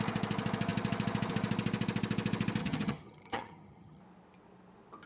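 Hydraulic shop press running with a rapid, even mechanical pulsing that stops about two and a half seconds in, followed by a single clunk.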